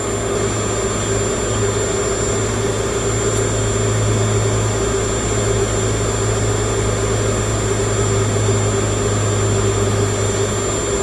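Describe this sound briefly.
Portable ozone generator running: a steady electrical hum with a low drone and fan noise.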